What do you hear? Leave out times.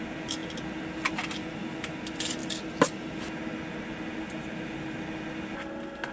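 A steady mechanical hum from an appliance running.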